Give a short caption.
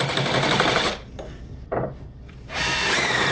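A power drill spins a wooden dowel blank against the steel jaws of a bench vise, which scrape it round.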